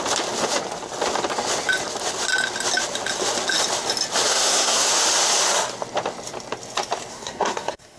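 Dried spruce pitch crumbs poured from a folded sheet of paper into a tin can, rattling and pattering against the metal while the paper rustles. A heavier rush of pitch comes about four and a half seconds in, then a few scattered clicks as the last pieces drop.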